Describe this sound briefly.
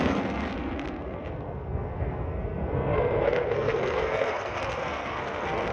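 Military fighter jets flying past in formation, their jet engine noise loud and steady, swelling and fading several times as the jets pass.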